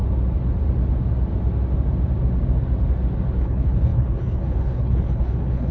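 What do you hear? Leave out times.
Steady road noise inside a car cruising on a motorway: a continuous low rumble of tyres and engine.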